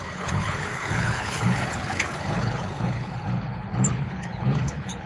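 A motor vehicle engine running with a low, unevenly pulsing hum. A few light clicks come near the end.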